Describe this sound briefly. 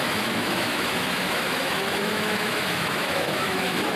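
Steady background hubbub of a crowded indoor hall, with indistinct voices of many people talking at once.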